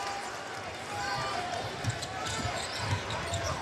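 Basketball dribbled on a hardwood court, a run of low bounces from about two seconds in, over arena crowd noise.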